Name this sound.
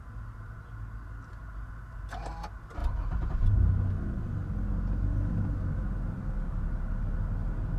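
car engine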